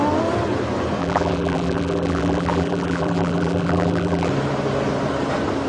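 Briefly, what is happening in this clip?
A steady mechanical hum under an even hiss.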